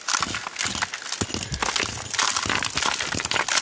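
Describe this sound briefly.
Rock pick striking and scraping into compact river gravel: a dense, irregular run of knocks and scrapes, with stones and grit rattling loose.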